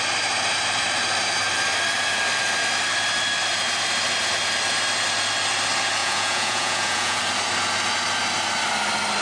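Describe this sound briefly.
Tatra 813 8x8 truck working hard up a steep slope: a loud, steady engine and drivetrain with high whines that rise and fall with the revs.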